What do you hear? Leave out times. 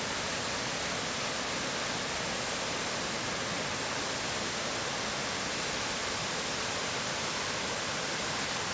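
High Falls of the Pigeon River, a tall waterfall in heavy flow, crashing down into a rocky gorge: a loud, steady rush of falling water with no let-up.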